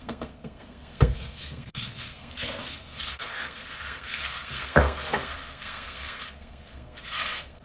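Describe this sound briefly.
A wave brush's bristles scrubbing through shampoo-lathered short hair.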